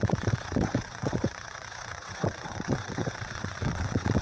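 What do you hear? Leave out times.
Footsteps through snow.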